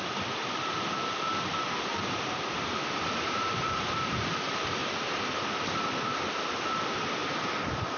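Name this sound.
river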